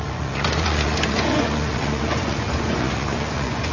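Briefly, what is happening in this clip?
Hydraulic scrap car baler running, its hydraulic power unit giving a steady low hum as the lid swings open over a crushed car shell, with a few sharp metal clanks and creaks.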